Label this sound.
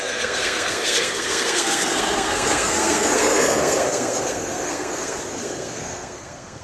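jet aircraft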